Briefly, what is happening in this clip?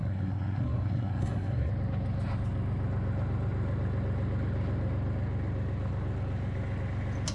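Kubota L3010 compact diesel tractor engine running steadily.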